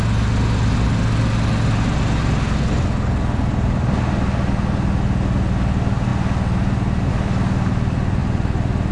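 Golf cart driving along at a steady speed, a continuous low drone.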